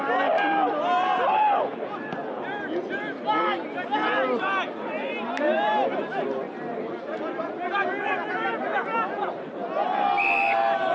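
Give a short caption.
Spectators and players talking and calling out over one another at a football ground.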